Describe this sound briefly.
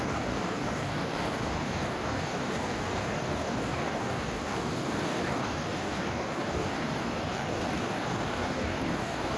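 Lidder river gushing over boulders in shallow rapids: a steady, unbroken rush of white water.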